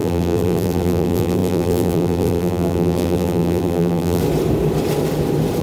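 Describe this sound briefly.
Inside an R142 subway car: the steady hum of the car's running gear and ventilation as the train runs into a station and slows to a stop.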